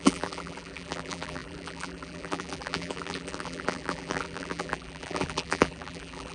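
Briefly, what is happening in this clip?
Rain falling: a steady, even hiss.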